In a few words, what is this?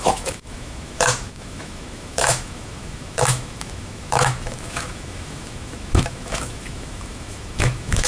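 slime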